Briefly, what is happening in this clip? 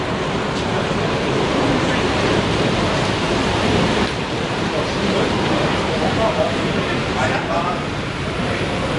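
Steady babble of many people talking at once, with no single voice standing out.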